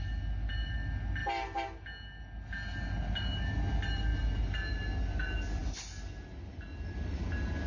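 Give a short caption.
Norfolk Southern diesel freight locomotive's air horn sounding a series of blasts: long, short, long, short.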